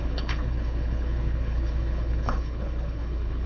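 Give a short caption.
Steady low rumble under a few scattered clicks and light clatters as sliced radish and soybean sprouts are dropped into a metal pot.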